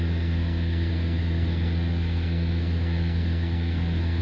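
Aircraft engine drone heard inside the cabin in level flight: a steady, unchanging hum with several low tones held constant.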